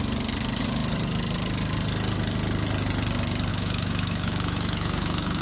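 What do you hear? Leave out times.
Small wooden motorboat's engine running steadily close by, with a fast, even beat and a loud hiss over it.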